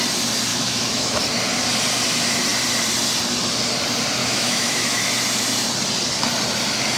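Hoover SmartWash carpet cleaner's suction motor running steadily, with a hiss of air and water being drawn up through the stair tool as it passes over carpet.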